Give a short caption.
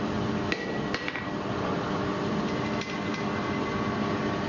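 Blacksmith's hammer striking hot steel in rapid, continuous blows while shaping a small forged figure.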